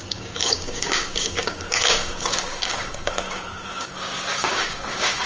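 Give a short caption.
A large sharp knife cutting along a raw chicken's backbone, crunching and tearing through the rib bones in irregular strokes.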